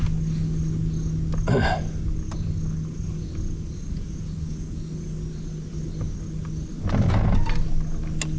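Two knocks on a kayak hull, a short sharp one about one and a half seconds in and a louder, longer thump near the end, over a steady low hum.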